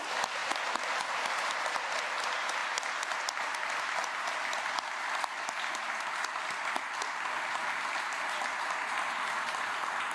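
Audience applauding steadily, dense clapping from many hands that dies away near the end.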